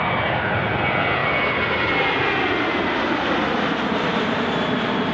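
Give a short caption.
Airbus A320 airliner's twin jet engines at takeoff power as it climbs away, a loud steady roar with whining tones that slide down in pitch as it passes.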